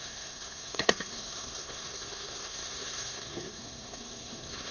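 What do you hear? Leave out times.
Chicken pieces sizzling quietly as they fry in oil in a metal pot while being stirred with a wooden spatula.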